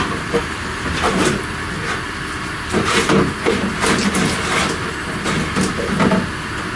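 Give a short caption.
Knocks and clatters of objects being shifted while someone rummages through workshop shelves and cupboards.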